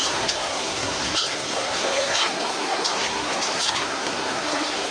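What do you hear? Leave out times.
Sundae, pork intestines and vegetables sizzling as they stir-fry on a hot flat griddle, with repeated sharp clicks and scrapes of metal spatulas against the griddle as the food is tossed.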